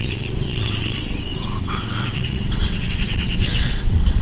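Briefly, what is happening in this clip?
Outdoor ambience of birds chirping in short repeated bursts over a steady low hum.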